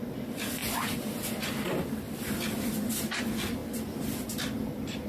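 A few light, irregular knocks and taps over a steady low hum. The loudest knock comes about two seconds in.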